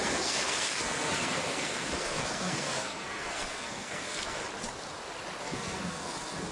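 Sea waves breaking and washing over a rocky shoreline, with a surge right at the start, and wind blowing on the microphone.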